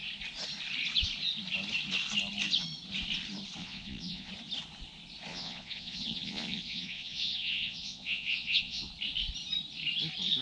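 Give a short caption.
Songbirds chirping and singing in a continuous chorus, dense and overlapping, with scattered short clicks.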